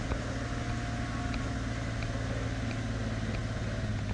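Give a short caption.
Praga V3S military truck's air-cooled Tatra 912 inline-six diesel running steadily as the loaded truck crawls along a forest track.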